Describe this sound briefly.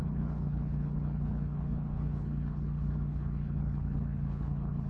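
Yamaha MT-07's 689 cc parallel-twin engine, breathing through an aftermarket Akrapovic exhaust, running under way at a steady pitch while the motorcycle cruises along a dirt road.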